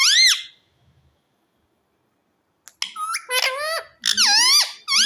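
Indian ringneck parakeet giving short, loud, shrill calls with sweeping pitch: two at the start, then a quick run of about five from about three seconds in.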